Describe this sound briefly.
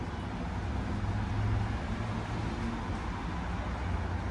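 Interior noise of an Alstom Citadis X05 light rail tram under way: a steady low rumble of the running gear and motors with road-like rolling noise, swelling a little now and then.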